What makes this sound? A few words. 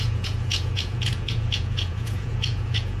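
hand tool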